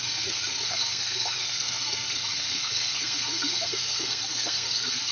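Water running steadily into a small garden fish pond: a continuous splashing trickle.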